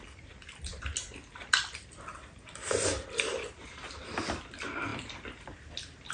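Two people eating noodle soup: soft slurping and chewing, with scattered light clicks of chopsticks and spoons against the bowls.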